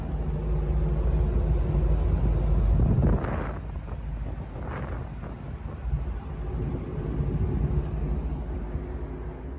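Vintage box window fan with a thermostat control running: a steady motor hum under a low rush of moving air. Two brief louder rushes of air come about three and four and a half seconds in.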